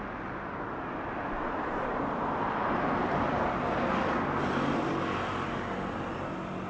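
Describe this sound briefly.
Road traffic noise.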